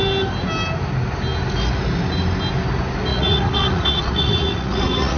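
Low rumble of Massey Ferguson tractors' diesel engines passing slowly, with runs of short, quick toots or beeps repeated several times a second, at the start and again from about halfway in.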